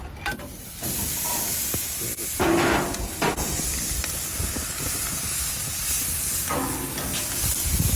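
Raw spatchcocked chicken sizzling on the hot grates of a gas grill. The steady sizzle sets in about half a second in as the bird is laid down.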